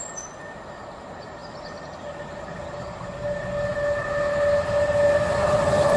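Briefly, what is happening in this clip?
Class 70 diesel locomotive approaching and passing close by.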